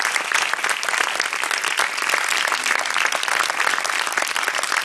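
Audience applauding, a dense and steady mass of handclaps.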